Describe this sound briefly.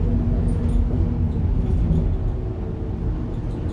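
Cabin noise of a Mercedes-Benz Citaro G articulated bus driving through a turn: a steady low engine and road rumble.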